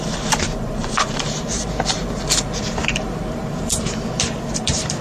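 Scattered small clicks and light paper rustling from fingers handling card stock and peeling foam adhesive dots (dimensionals) off their backing sheet.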